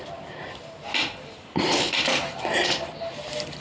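Mostly quiet small room, broken by a short sharp click a little over a second in, another just before two seconds, and a few faint soft sounds after it.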